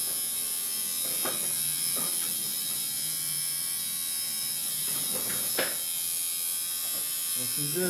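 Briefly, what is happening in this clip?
Electric tattoo machine buzzing steadily while lining a tattoo outline.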